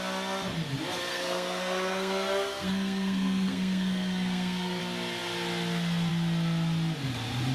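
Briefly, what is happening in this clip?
Triumph Street Triple 765's inline three-cylinder engine running through a Scorpion Serket Taper exhaust on a rolling-road dynamometer.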